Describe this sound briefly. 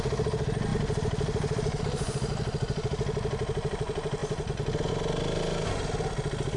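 Motorcycle engine running while riding.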